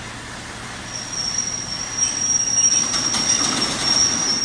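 Steel wheels of a slow-moving steam-hauled train squealing against the rails: one steady, high-pitched squeal that starts about a second in and grows louder, with a few clicks and a low rumble of the rolling stock in the second half.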